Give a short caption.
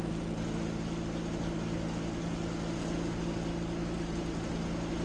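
Rotax 503 two-stroke twin-cylinder engine and pusher propeller of an Aerolite 103 ultralight, purring smoothly at steady low power while taxiing. The pitch holds level throughout, with no revving.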